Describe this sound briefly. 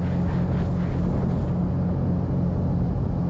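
Toyota Land Cruiser 80 Series' 4.5-litre straight-six running steadily under way, a low even drone with tyre and wind noise on the microphone, rising in short surges a few times.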